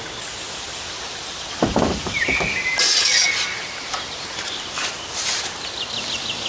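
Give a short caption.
Songbirds chirping and trilling, with several sharp wooden knocks and clatters as a long wooden board is handled and set down across logs.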